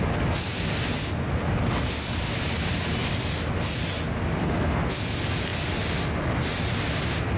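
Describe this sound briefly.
Compressed-air paint spray gun hissing steadily over a constant rush of air.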